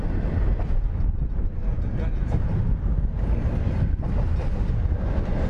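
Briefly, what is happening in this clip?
Double-stack intermodal well cars of a long freight train rolling past close by: a steady rumble of steel wheels on rail with repeated clicking as the wheels pass over rail joints.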